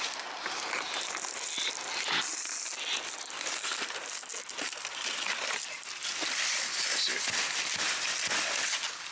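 Dry banana leaves rustling and crackling close by as they are pushed and brushed, with many small snaps and clicks, easing off near the end.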